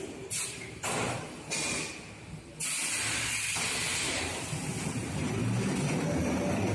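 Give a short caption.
Toilet paper rewinding machine running, a steady mechanical noise with hiss over a low hum.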